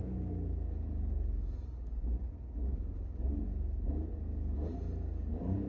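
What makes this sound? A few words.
car engine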